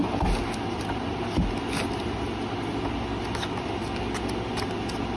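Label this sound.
book pages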